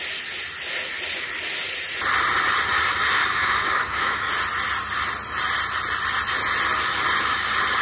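Airbrush spraying paint: a steady hiss of air and atomised paint, growing stronger and brighter about two seconds in.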